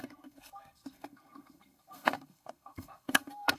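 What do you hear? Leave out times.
Rapid clicks and taps of small plastic toy figures being handled and knocked on a surface, with brief bits of voice.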